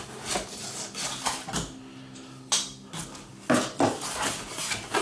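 Knife cutting the tape seals on a cardboard box, and the cardboard being handled, with scraping and a few sharp clicks and knocks, the loudest about three and four seconds in.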